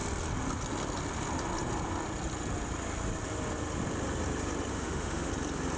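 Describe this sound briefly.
Small single-cylinder go-kart engine running hard through a torque converter drive. Its pitch climbs and falls as the kart speeds up to about 36 mph and slows again.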